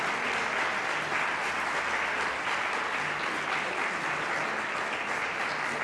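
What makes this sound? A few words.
applause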